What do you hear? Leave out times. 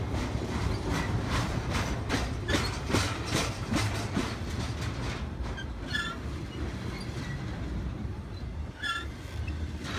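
BNSF intermodal freight train's cars rolling past close by: a steady rumble with wheels clacking over the rail joints.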